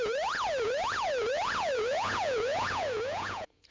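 Fire tanker truck's siren wailing fast, its pitch sweeping up and down about twice a second, then cutting off suddenly near the end.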